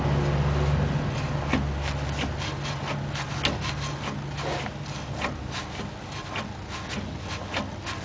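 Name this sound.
machine hum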